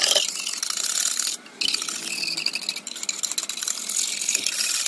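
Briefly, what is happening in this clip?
A wire whisk beating thick half-chalk ground in a small saucepan, its wires scraping and clicking against the pot in quick strokes.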